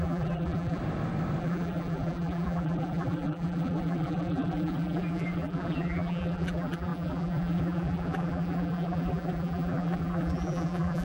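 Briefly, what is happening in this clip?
An ST44 (Soviet M62) diesel locomotive's two-stroke V12 engine idling steadily while the locomotive stands at a signal.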